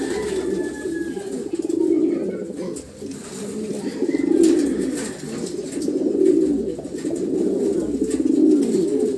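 Several racing pigeon cocks cooing at once: many overlapping low coos rising and falling without a break.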